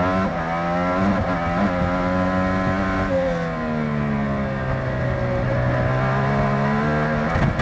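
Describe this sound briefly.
IndyCar's twin-turbocharged 2.2-litre Honda V6 at racing speed, heard onboard.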